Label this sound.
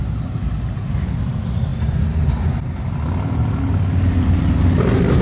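traffic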